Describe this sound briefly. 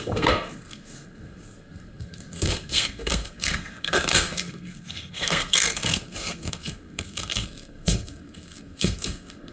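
Cardboard cartons of coconut cream being handled, set down and opened: a string of irregular taps, crinkles and short tearing rustles.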